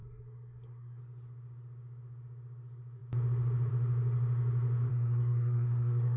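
A steady low hum that jumps abruptly much louder about three seconds in and then holds level.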